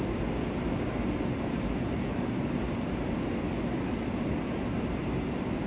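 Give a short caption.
Interior running noise of a Korail Suin-Bundang Line electric commuter train heard from inside the passenger car: a steady, even rumble of wheels on rail and car body, with no stops or changes.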